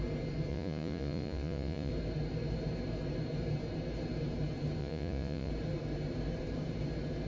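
Heatline combi boiler firing at full rate on hot-water demand, its fan and burner giving a steady hum. This is the sign that the dried-out flow sensor is now detecting the running hot tap.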